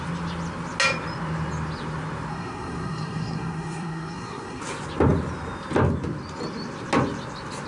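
Four sharp metal knocks and clinks, one about a second in and three close together in the second half: the Jeep's loosened steel hood hinge being handled against the hood.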